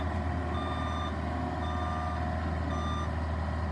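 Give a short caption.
John Deere 329E compact track loader's diesel engine running steadily.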